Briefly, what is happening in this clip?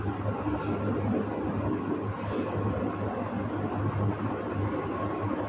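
A steady hum with a continuous rushing noise, typical of a mains-powered motor such as a fan, running evenly throughout.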